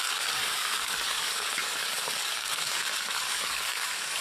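Raw chicken livers, gizzards and hearts sizzling steadily in hot oil in a frying pan, just added to sear, with scattered small crackles.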